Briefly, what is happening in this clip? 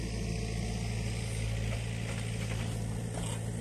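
Mini excavator (New Holland Kobelco E50.2) diesel engine running steadily while it works.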